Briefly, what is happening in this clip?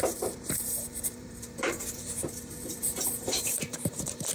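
Scattered light metallic clinks and taps, like tools and parts being handled, with a steady low hum underneath.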